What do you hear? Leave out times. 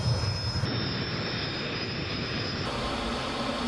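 Su-25 attack jet's turbojet engines running: steady jet noise with a high whine, changing in tone at several cuts.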